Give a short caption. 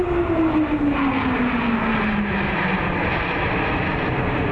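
Jet noise from Blue Angels F/A-18 Hornets flying overhead. A high whine holds.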